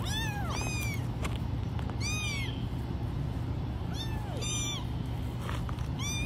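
Young kittens mewing, about seven short, high, arching cries at irregular intervals, sometimes two close together, over a low steady hum.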